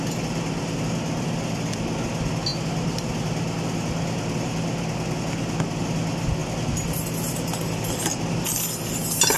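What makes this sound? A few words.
transmission parts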